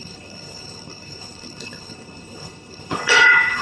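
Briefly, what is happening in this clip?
A faint, steady high-pitched whine.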